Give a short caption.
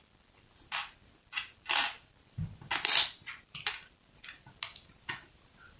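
Small plastic Lego bricks being handled and fitted together on a wooden tabletop. The result is a series of sharp clicks and taps at irregular intervals.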